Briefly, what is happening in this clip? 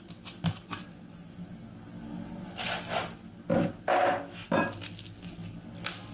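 Plastic cling film being pulled off, torn and stretched over a glass bowl by gloved hands, in a series of short crackling, rustling bursts.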